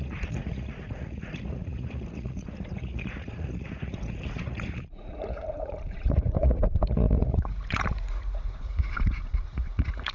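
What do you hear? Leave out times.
Seawater sloshing and gurgling around a snorkeler's waterproof action camera as it dips in and out of the water: muffled underwater churning, with splashes at the surface.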